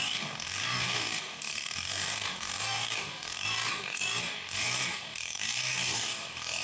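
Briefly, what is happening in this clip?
Petrol brush cutter engine running under load as it trims grass.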